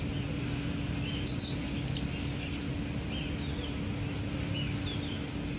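Wild bush ambience: a steady high insect drone with short bird chirps and calls scattered through it, the loudest about one and a half seconds in, over a faint low hum. Everything cuts off suddenly near the end.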